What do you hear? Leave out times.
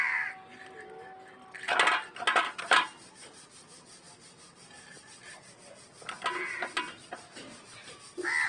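A large knife blade cutting and chopping walking catfish on a concrete floor.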